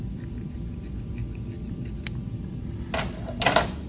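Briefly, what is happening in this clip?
Small dissecting scissors cutting through a squid's mantle, giving faint clicks over a steady low room hum.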